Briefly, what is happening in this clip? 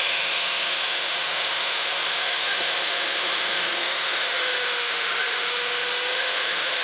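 Angle grinder running at full speed, cutting through the tips of steel roofing nails that poke through the roof sheathing; its pitch sags slightly under load a couple of times.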